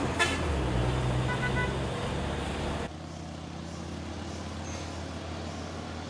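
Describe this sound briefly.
Diesel trucks pulling up a steep hairpin climb, their engine notes gliding up and down.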